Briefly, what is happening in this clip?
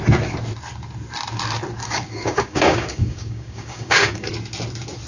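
Leather tapadero pieces being handled, laced and cut with a utility knife on a wooden workbench: scattered rustles and scrapes with a few sharp knocks.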